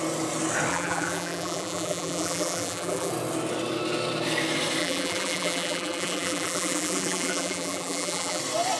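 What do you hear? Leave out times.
Bandsaw running and cutting through wood.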